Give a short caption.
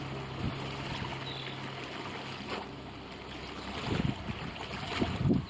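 Wind buffeting the microphone in gusts.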